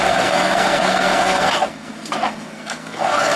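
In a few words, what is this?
sewing machine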